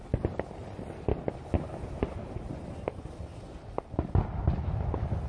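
A firework on a handheld stick burning: a steady hiss of sparks broken by a dozen or so sharp, irregularly spaced crackling pops.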